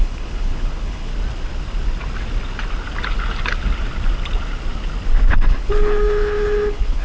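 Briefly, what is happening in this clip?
Steady low wind rumble on the microphone.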